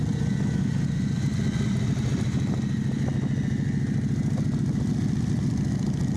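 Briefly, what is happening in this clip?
Several motorcycle engines running steadily at low revs.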